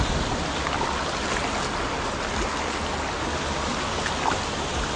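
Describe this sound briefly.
Shallow water washing and lapping over the stones of a rocky beach, a steady rush of water noise.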